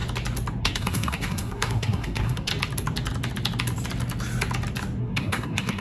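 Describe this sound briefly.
Fast continuous typing on a Qwerkywriter typewriter-style mechanical keyboard: a dense, unbroken stream of key clicks.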